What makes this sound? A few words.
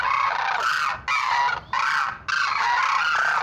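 crane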